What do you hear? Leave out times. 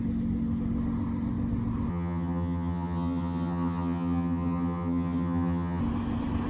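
Nissan GT-R R35's twin-turbo 3.8-litre V6 idling steadily, an even drone that holds the same pitch throughout.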